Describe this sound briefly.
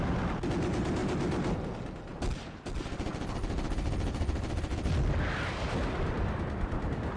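Machine-gun fire in long, very rapid bursts, loud and nearly continuous, with several abrupt cuts between passages of battle sound.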